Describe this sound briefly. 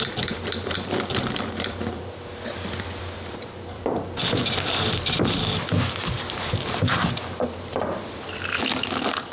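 Cake batter being whisked and stirred in a glass mixing bowl: the utensil clinks and scrapes against the glass in bursts of quick clicks.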